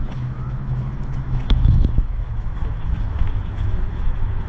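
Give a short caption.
Outdoor ambience recorded on the move.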